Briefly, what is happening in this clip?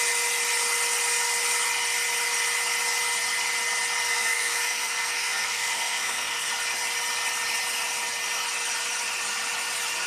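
Angle grinder's abrasive cutoff disc cutting deep into a steel vise: a steady, loud grinding with the motor's whine underneath.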